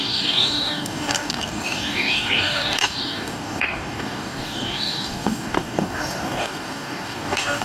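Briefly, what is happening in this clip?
A plastic spoon clicking and tapping against a plastic bowl while stirring a sauce.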